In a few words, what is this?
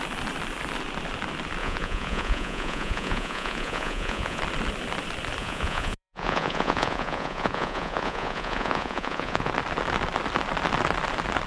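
rain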